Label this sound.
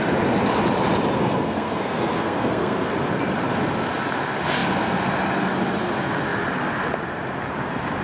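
semi truck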